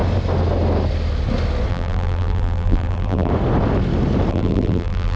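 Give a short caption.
Motorcycle engine running low and steady with road and wind noise, heard from on board while riding through city traffic.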